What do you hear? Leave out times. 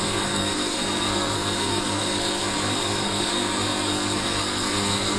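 Front-loading washing machine running a wash with water in the drum: a steady motor hum.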